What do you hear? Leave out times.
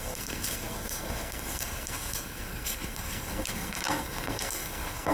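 Knitting needles clicking and tapping against each other as stitches are worked.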